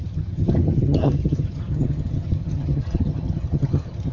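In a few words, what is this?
horse hooves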